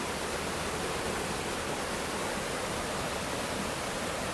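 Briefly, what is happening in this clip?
River water rushing over a rocky cascade.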